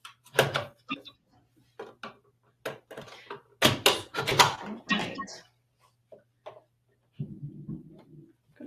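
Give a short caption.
Scattered clicks and knocks of hands working a Juki MO-1000 air-threading serger, readying it to sew a stitch.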